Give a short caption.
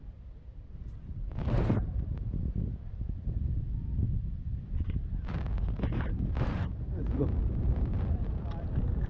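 Wind buffeting the microphone as a steady low rumble.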